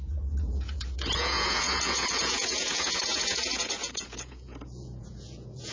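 Motor-driven domestic sewing machine: the motor hum starts suddenly, then the needle runs a fast, evenly ticking stretch of stitching through the fabric for about three seconds before dropping back to a softer hum.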